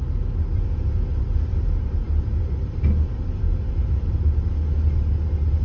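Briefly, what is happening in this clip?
Car's low, steady engine and road rumble heard from inside the cabin while driving.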